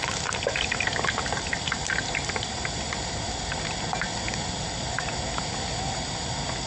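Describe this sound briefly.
Pakoras deep-frying in hot oil in a wok: a steady sizzle.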